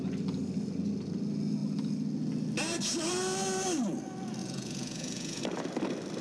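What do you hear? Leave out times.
Steady drone of aircraft engines over a string of sharp bangs from pyrotechnic charges going off in the harbour, some throwing up water.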